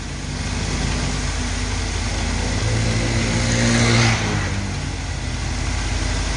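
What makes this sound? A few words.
bench grinder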